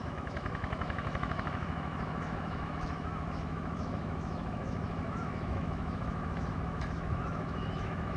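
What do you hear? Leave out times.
Kubota ZT120 walking tractor's single-cylinder diesel running steadily under heavy load as its wheels churn through deep mud and water, with splashing.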